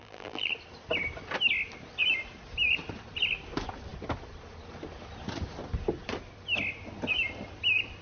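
A bird calling in two runs of short, down-slurred chirps, about two a second: six notes, a pause, then five more. Scattered knocks and clunks from a heavy car seat being handled.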